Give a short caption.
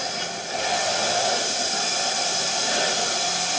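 Mazak Integrex J-300 CNC multi-tasking machine end-milling a metal workpiece: a steady hiss of cutting and coolant spray over a humming tone from the spindle and cutter.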